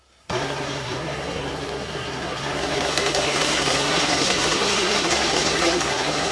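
Tractor engine running steadily, cutting in abruptly under half a second in and holding a constant, loud engine note.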